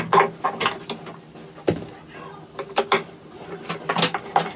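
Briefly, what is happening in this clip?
Irregular clicks, taps and scrapes of a screwdriver and hands on the metal head and mounting bracket of a boat's fuel water separator as its mounting screws are worked loose.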